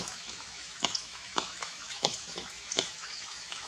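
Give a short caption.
Water dripping from rain-wet leaves: irregular sharp drips and ticks.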